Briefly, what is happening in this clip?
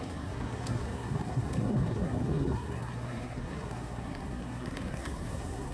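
Bicycles being ridden over a paved quay.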